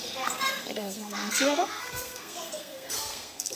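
Children's voices at play: non-word calls and chatter, with one drawn-out call about halfway through that rises in pitch at its end.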